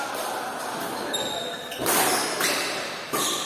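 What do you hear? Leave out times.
Badminton doubles rally.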